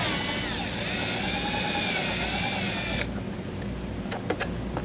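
Power drill spinning a step bit through a plastic trim panel. The motor whine dips and wavers in pitch as the bit cuts, then stops abruptly about three seconds in. A few light clicks follow near the end.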